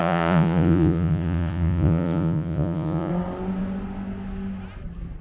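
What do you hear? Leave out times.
Rally cars at speed on a gravel stage, engines revving high and falling away with gear changes as they pass. There are three separate passes, cut apart by two brief silences.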